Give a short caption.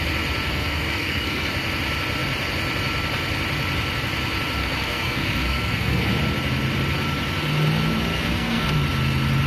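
Tow truck engine running with a steady rumble.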